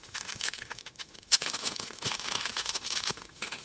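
Foil blind-bag packet torn open and crinkled in the hands, then a small white wrapper unfolded: irregular crackling with one sharper crack about one and a half seconds in.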